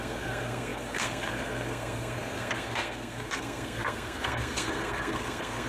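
Scattered light clicks and taps, about eight spread unevenly, of a plastic utensil against a styrofoam takeout container as vegetables are picked out of it, over a faint low hum.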